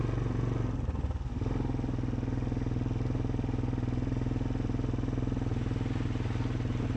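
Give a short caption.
ATV engine running steadily under way.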